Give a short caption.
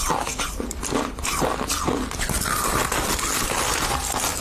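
Refrozen freezer frost being bitten and chewed.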